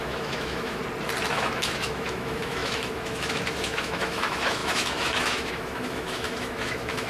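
Bible pages rustling and flicking as a congregation leafs through to find a passage, a scatter of short papery swishes over a faint steady room hum.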